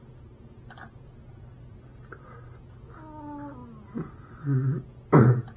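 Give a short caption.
Steady low hum with scattered faint clicks.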